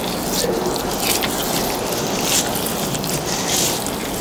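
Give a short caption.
Soft, irregular wet squelches of a thick paste being stirred and worked by hand, over a low steady background hiss.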